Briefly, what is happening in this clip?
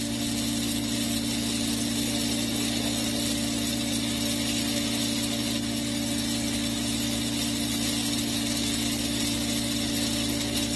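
Steady hiss of heavy rain, heard from inside a moving car, over a constant low hum.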